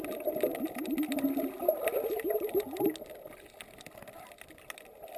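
Underwater gurgling of air bubbles, a quick run of short bubbling notes for about three seconds. It then drops to a quieter underwater hiss with faint scattered clicks.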